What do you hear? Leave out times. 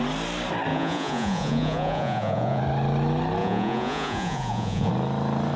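Turbocharged Silverado pickup's V8 pulling hard at full throttle during a roll race. Its revs climb and fall away several times over a steady loud rush of engine and tire noise.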